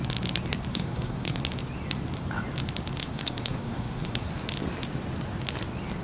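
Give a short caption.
Campfire of fallen branches burning, the wood crackling with faint, irregular sharp pops over a low, steady rush of flame.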